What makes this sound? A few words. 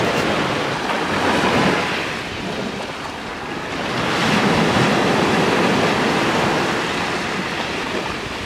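ocean waves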